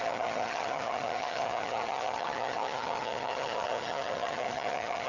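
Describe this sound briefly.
Large-scale garden-railway model trains running on outdoor track.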